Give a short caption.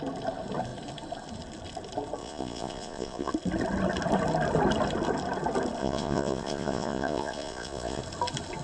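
Scuba diver's regulator underwater.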